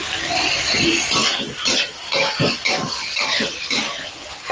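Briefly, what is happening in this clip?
Marinated pork sizzling in a wok as it is stir-fried, with a metal spatula and ladle scraping and clanking against the wok again and again.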